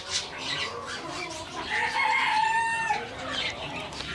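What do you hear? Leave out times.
Domestic fowl calling: a run of short, sharp clucks.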